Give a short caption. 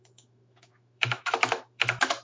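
Computer keyboard typing: four short bursts of keystrokes, heard over a faint steady low hum.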